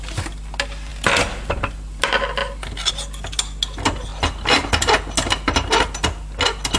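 Irregular metallic clicks and clanks as a small metal workpiece is handled and clamped in a bench vise, with one louder knock about a second in.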